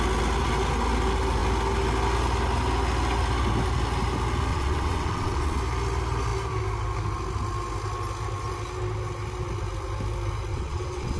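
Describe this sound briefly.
Farm tractor engine running as it pulls a plow through the soil.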